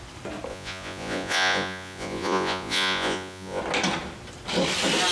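Scattered knocks, clicks and clatter of tools being handled at a car's bodywork, the loudest a sharp clack about one and a half seconds in. Near the end a rising whirring noise starts.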